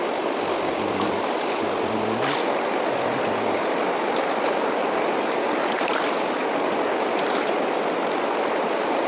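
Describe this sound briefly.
River water rushing steadily past a stony bank, with a few sharp ticks scattered through.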